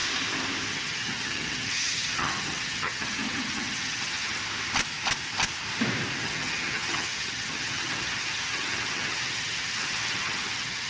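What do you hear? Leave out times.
Automatic pallet nailing machine running.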